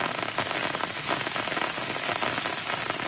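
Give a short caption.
Heavy rain falling on a tent: a dense, steady patter of many separate drop hits.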